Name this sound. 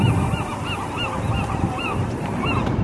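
animal call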